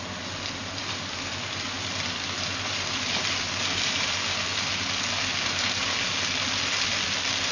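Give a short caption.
Potatoes, shimeji mushrooms and minced meat sizzling in a nonstick frying pan as they are stir-fried and turned with chopsticks.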